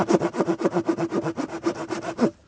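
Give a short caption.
Hand saw cutting through a log in runs of quick back-and-forth strokes.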